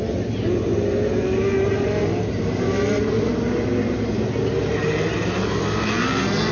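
A pack of small open-wheel dirt-track race cars running together around the track, many engines at once, their pitches rising and falling as they lap.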